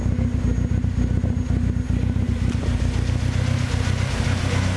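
Toyota AE86 Trueno's 4A-GZE four-cylinder engine idling steadily on a warm-up. The engine is due for a rebuild and is making blow-by smoke, which the owner puts down mainly to worn piston rings.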